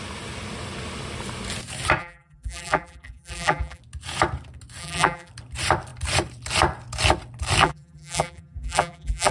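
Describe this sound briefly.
Kitchen knife slicing green onion and chilies on a wooden cutting board.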